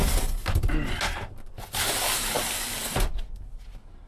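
A heavy 12 V lithium (LiFePO4) battery in a plastic case being set down on a bus floor and shoved into place: a few knocks, a scraping slide of about a second, and a last knock, then it goes quieter.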